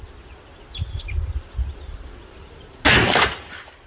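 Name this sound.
pistol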